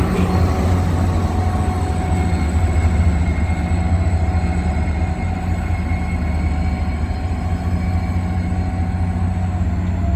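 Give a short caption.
Caltrain commuter train arriving at a station.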